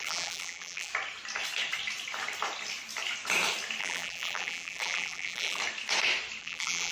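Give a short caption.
Running water splashing.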